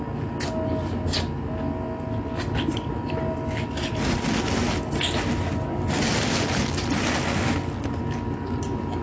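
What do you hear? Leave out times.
Close-up eating sounds of rambutans: chewing and sucking the fruit's flesh, and hands pulling open the hairy rinds.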